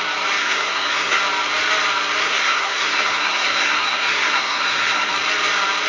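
Small motor running steadily while it turns a wooden broom handle, a continuous mechanical whir with a faint ratcheting rattle.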